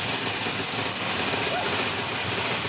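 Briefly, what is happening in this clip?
Big Thunder Mountain mine-train roller coaster running through a tunnel: a loud, steady rumble of the train on its track with rushing noise, and no breaks.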